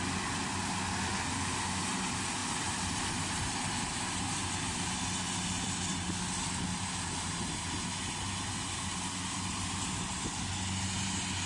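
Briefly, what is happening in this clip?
Yanmar crawler combine harvesters running steadily while harvesting rice: a constant low engine hum with a hiss of machinery over it.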